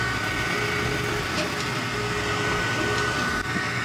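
xTool D1 desktop diode laser engraver with its steady fan-like hum, and a faint motor tone that comes and goes in short stretches as the gantry moves the laser head to trace the frame outline before engraving.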